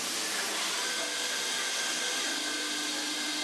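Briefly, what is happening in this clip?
CNC lathe turning a metal driver-bit blank.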